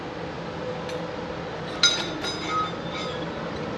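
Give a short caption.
Coupled locomotives approaching slowly on the rails with a steady running drone and hum.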